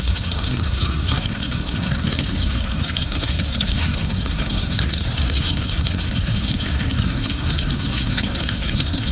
Water: Falls of the Ohio - Falls of the Ohio, Kentucky State Park
Small rock overhang pt.2